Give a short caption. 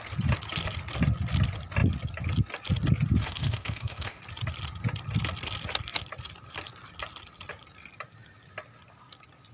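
Wind buffeting the microphone of a camera on a moving bicycle, with tyre and road noise.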